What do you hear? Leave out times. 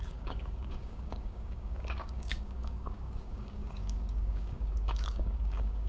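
Close-miked chewing of braised beef trotter adobo and rice eaten by hand: wet mouth clicks and smacks scattered irregularly, over a steady low hum.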